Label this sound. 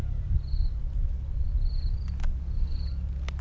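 cat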